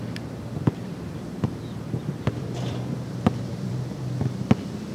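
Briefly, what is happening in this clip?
A basketball bouncing on a hard outdoor court as a player dribbles.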